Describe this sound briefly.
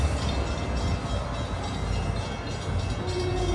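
Shore Line East train pulling out with a low rumble.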